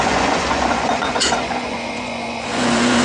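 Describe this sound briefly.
Atlas/Craftsman 12-inch metal lathe running through a final turning pass on soft aluminum.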